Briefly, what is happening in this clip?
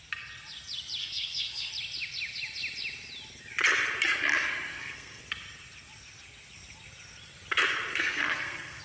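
Birds chirping and calling.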